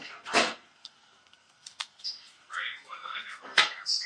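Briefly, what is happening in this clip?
Handling of opened baseball card packs: wrappers crackling and cards sliding against one another as a stack is flipped through by hand, in irregular bursts with a few sharp clicks.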